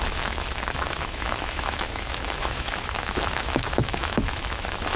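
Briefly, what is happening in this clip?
Rain falling on an umbrella overhead.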